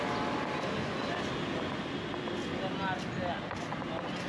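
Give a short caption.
City street ambience: steady traffic noise from passing engines, with scattered short horn beeps and indistinct voices of people nearby.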